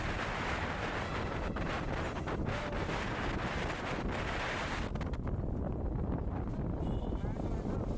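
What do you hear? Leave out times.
Wind rushing over the microphone of a moving motorbike or scooter, a steady noise with road and traffic sound underneath.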